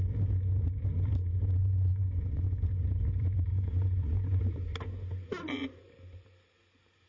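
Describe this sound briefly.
Loud, steady low rumble of wind buffeting and riding vibration on a bicycle's seat-post-mounted GoPro while the bike is moving. It comes on abruptly as the bike pulls away.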